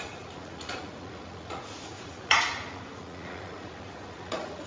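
Stainless steel spoon clinking against a steel pan and bowl while skimming foam off cooking masoor dal: a few light clinks, with one louder clink about two and a half seconds in, over a steady low hum.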